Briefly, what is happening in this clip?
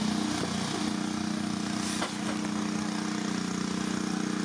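6 hp Advance steam traction engine running under load, belted to a dynamometer.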